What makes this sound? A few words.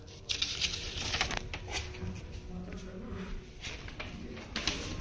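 handling noise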